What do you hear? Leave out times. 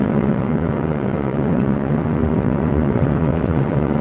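Car driving along.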